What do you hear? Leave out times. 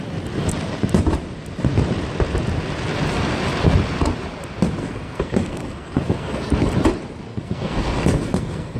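Aerial firework shells bursting in quick succession in a large fireworks display.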